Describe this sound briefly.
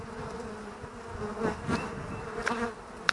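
Honeybees buzzing at the hive entrance: a steady hum of many bees flying in and out, with louder buzzes swelling and fading as single bees pass close.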